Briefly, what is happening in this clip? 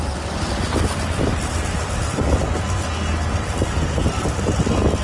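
Crawler excavator's diesel engine running with a steady low hum, joined by short clanks and knocks from the bucket and arm as it digs soil and loads it into a tipper truck.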